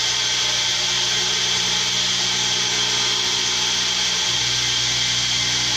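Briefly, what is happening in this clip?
End mill cutting 2017 aluminium in a CNC milling machine: steady spindle and cutting noise with a high whine.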